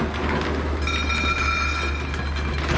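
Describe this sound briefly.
Dry dog kibble rattling and clinking in a bowl.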